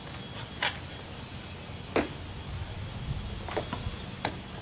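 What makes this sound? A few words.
assembly work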